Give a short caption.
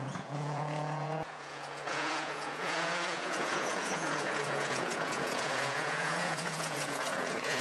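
Rally cars, among them a Ford Focus WRC and a Citroën Xsara WRC, driven hard one after another, their engines revving up and dropping sharply with each gear change and lift. The sound breaks off and restarts a few times as one car gives way to the next.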